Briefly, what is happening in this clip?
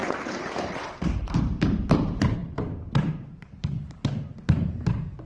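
Audience applause dying away.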